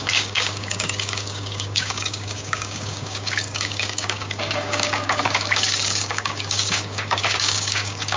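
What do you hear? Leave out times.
Hand-washing a black speaker panel in a plastic basin of soapy water: water sloshing and splashing while a small brush scrubs the panel, with irregular knocks and clicks as the part shifts against the basin.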